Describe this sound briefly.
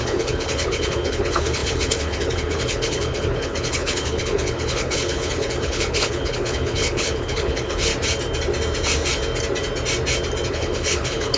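Light scratching and scattered small clicks of hand tools working on a circuit board during desoldering, over a steady low hum.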